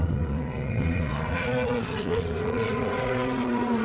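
Racing motorcycle engines running at high revs as the bikes pass, a steady pitch with a brief wobble about halfway through and a slight fall after.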